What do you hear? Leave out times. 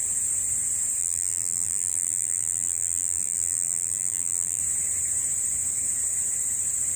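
Tropical forest insect chorus: a steady, high-pitched drone.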